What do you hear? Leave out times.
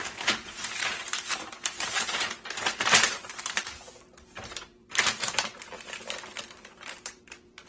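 Plastic vacuum-sealer bag crinkling and rustling in irregular bursts as a cardboard box of baking soda is slid into it and the bag is handled.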